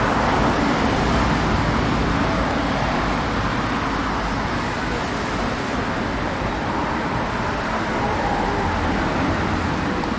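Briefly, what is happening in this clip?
Street traffic.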